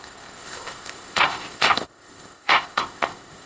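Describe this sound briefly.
AirPods and their packaging handled up close: a series of sharp, irregular clicks and taps.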